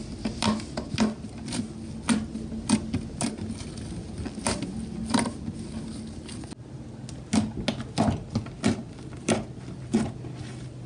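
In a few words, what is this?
slime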